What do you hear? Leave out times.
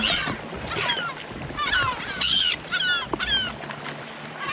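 A large flock of gulls calling around the jet ski, with many overlapping squawks.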